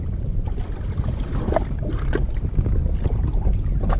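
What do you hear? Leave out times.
Sea-Doo jet ski engine idling steadily.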